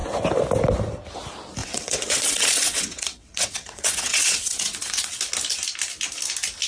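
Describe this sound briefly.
Close handling noise: sharp knocks and rattles against a metal wire cage.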